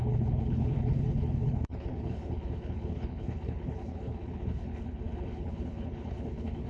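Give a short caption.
A 2019 Chevrolet Silverado LD's engine idling through a Carven competition exhaust, heard at the tailpipe.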